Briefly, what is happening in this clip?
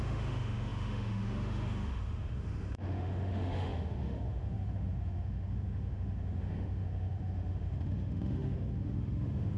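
ATV engine running while riding off-road, its revs rising and falling repeatedly.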